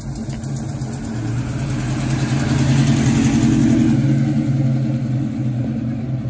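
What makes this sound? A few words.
car engine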